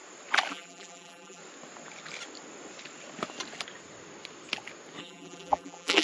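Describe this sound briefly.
Shallow creek water splashing and sloshing in four short bursts over a steady background hiss of moving water.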